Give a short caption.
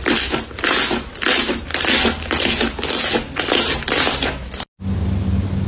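Slime ASMR handling sounds in several short clips: slime pressed through a metal grid with a tool in repeated strokes, a squishy toy being squeezed, and hands kneading slime full of beads. All three give squishing and crackling sounds.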